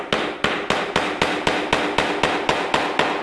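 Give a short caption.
Small hammer tapping a dovetail wedge into the corner joint of a wood picture frame.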